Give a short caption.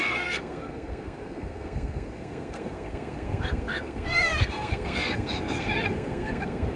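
A flock of cockatoos screeching.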